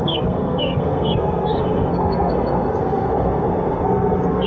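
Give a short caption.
A faint, steady city hum with a small bird singing over it.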